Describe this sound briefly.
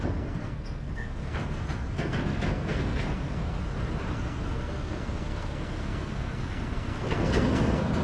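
Motorcycle ridden slowly, with its engine running and a steady rumble of wind and road noise.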